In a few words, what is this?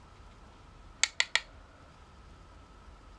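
makeup compact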